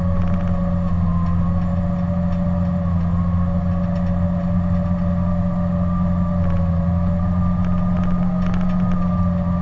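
Caterpillar D10T bulldozer's C27 V12 diesel running steadily while working, heard from inside the cab: a deep engine drone with a steady whine over it and faint ticks now and then.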